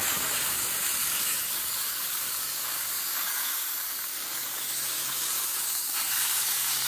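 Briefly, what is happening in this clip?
Cutting torch hissing steadily as it cuts through quarter-inch steel plate.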